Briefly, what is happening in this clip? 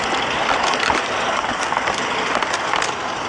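G-scale model rail vehicles rolling along garden railway track: a steady rolling rush with frequent short, sharp clicks throughout.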